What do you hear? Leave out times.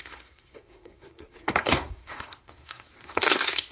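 Hands pressing and squishing slime, giving irregular bursts of sticky crackles and pops.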